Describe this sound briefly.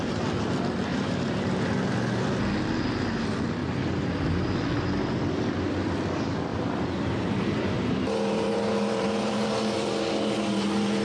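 Big-engined mega mud trucks revving hard at full throttle as they plough through a mud bog, their tyres churning and throwing mud.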